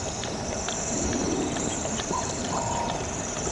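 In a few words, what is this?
leopard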